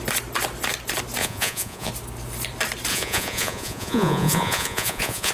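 A deck of tarot cards being shuffled by hand: a rapid, irregular run of crisp card clicks.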